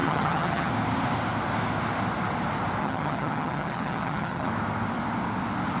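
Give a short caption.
Utility bucket truck engine running steadily to power the hydraulic boom.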